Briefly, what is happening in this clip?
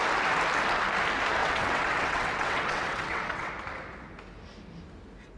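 Arena audience applauding a shot.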